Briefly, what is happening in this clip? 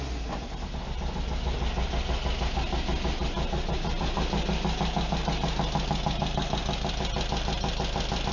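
A VW air-cooled flat-four dune buggy engine idling with a steady pulsing beat through chrome header pipes. The motor is shaking hard at idle, which the owner first blames on a bad spark plug or plug wires, with the transmission mounts as another suspect.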